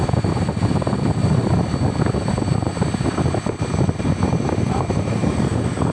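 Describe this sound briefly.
Strong wind buffeting the phone's microphone high up on a crane: a loud, rough, steady rumble.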